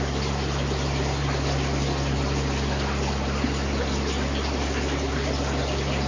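A steady low mechanical hum with an even rushing noise over it, holding level throughout.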